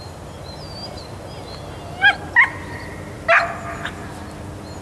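A dog barking three times: two quick barks a little over two seconds in, then a third about a second later, with faint birdsong behind.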